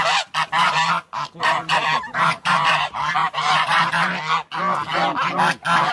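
A flock of Linda geese honking and cackling, many short calls overlapping, agitated after being driven off.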